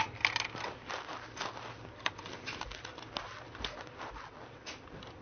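Irregular plastic clicks and taps of a CD being handled in its jewel case, fingers working the disc on the centre hub, over a low steady hum.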